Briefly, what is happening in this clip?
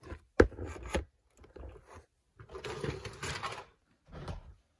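Handling noises from plastic objects being picked up and moved.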